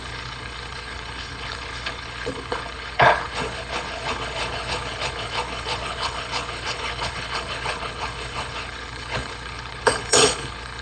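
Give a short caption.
Scattered kitchen handling noises.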